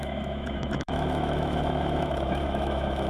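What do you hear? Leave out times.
Vehicle engine running while driving on the road.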